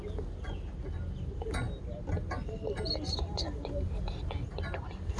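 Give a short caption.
Hushed near-quiet with soft whispering and scattered faint clicks and rustles from a handheld phone.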